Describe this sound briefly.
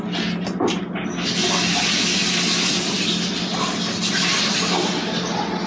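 Close-range biting and chewing of a sandwich on a crusty roll.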